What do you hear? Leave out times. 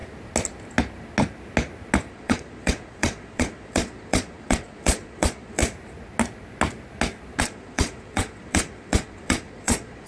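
Small hatchet chopping a wooden spoon blank braced on a wooden block.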